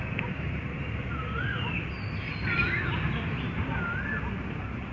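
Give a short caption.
Birds calling.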